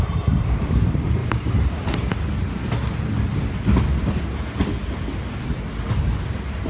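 Express train coaches rolling along the track, heard from aboard: a steady low rumble of the wheels with clacking over the rail joints and a few sharp clicks, the clearest about one and a half seconds in.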